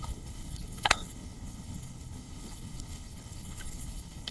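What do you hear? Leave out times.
Outdoor swamp ambience: scattered short bird chirps over a steady low rumble.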